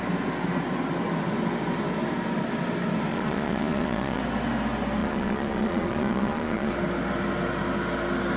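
Single-stage shop dust collector running steadily: an even motor-and-impeller hum with a steady tone in it.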